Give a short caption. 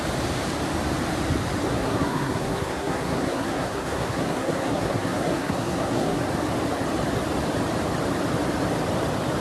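White water rushing over rocky rapids below a waterfall: a steady, even rush that does not let up.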